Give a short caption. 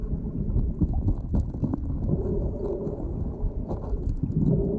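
Underwater sound of a fast-flowing river heard through a waterproof action-camera housing: a dense, muffled rush with scattered small knocks as a hand digs among riverbed stones.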